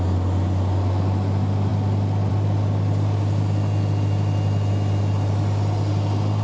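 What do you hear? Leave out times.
Cessna 182's engine and propeller droning steadily, heard inside the cabin with airflow noise.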